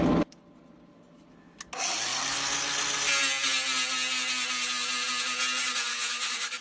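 Cordless Makita angle grinder with a sanding disc working the bare steel van floor, cleaning it back to metal around the rust holes ready for welding. A brief scraping sound cuts off about half a second in. After a short silence the grinder spins up and runs with a steady whine and the hiss of the disc for about five seconds.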